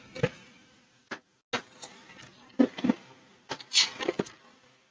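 Several faint, short clicks and soft brief noises at irregular intervals, with silent gaps between them.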